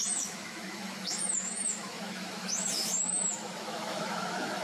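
Three high, thin animal calls, each sweeping up and arching over, about a second apart, over a steady low hum and background hiss.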